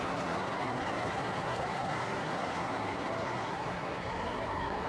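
Tram rolling past and moving away along street track: a steady rumble of wheels on rails that slowly fades.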